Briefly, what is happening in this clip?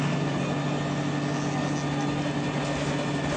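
MAN 18.240LF single-deck bus with its Cummins diesel engine, heard from inside the passenger saloon while under way.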